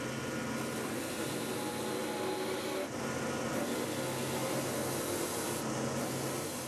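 Drill press spinning a sanding drum while a dust extractor pulls air through the table, with the rasp of a wooden board being sanded against the drum. A low hum comes and goes as the board is worked.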